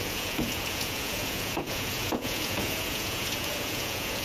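Butcher's cleaver chopping raw meat on a wooden stump block: about five sharp chops at uneven intervals in the first three seconds, over a steady background hiss.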